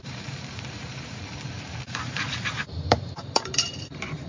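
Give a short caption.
Rice with diced carrots and cabbage sizzling in a frying pan as it is stirred with a spatula, with a few sharp clicks and clinks against the pan and a steady low hum underneath.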